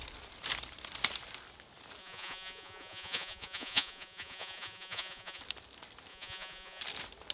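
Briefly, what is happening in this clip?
Footsteps pushing through woodland undergrowth: dry twigs and brash crackling and snapping underfoot amid the rustle of leaves.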